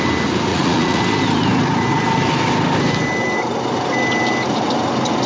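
Low rumble of a vehicle engine with a high beeping tone that sounds on and off at uneven lengths, of the kind a truck's reversing alarm makes. A few sharp clicks come near the end.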